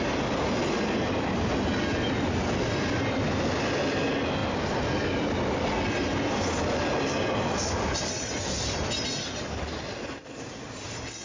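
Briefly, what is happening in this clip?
Double-stack intermodal freight train rolling past: steady rumble and clatter of the well cars' wheels on the rails.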